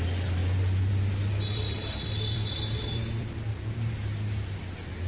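Steady low rumble of road traffic noise, with a thin high squeal that holds for about a second and a half about one and a half seconds in.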